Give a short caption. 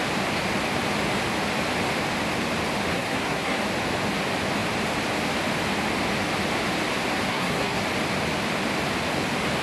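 Steady rainfall, an even hiss of rain coming down on leafy trees.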